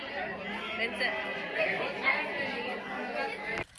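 Several people talking at once, an overlapping chatter of voices with no one voice standing out; it cuts off suddenly just before the end.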